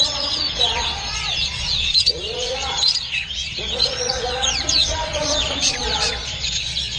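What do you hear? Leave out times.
Oriental magpie-robin and many other caged songbirds singing at once: a dense, unbroken run of quick whistles and chirps, with people talking underneath.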